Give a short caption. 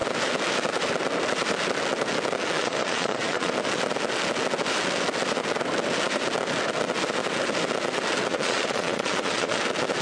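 Fireworks display: a dense, continuous barrage of aerial shells bursting and crackling, with many reports following close on one another.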